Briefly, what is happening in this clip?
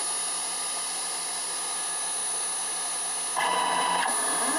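Stepper motors of a homemade CNC laser cutter: a steady whirring hum.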